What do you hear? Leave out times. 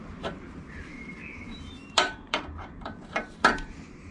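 Steel open-ended spanner clicking and clinking against the brass union nut of a motorcycle oil pipe as it is worked loose.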